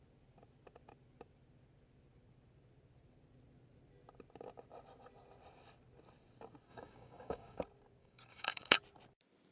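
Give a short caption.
Handling noise of a pole-mounted helmet camera being moved about: a faint steady low hum with scattered small clicks.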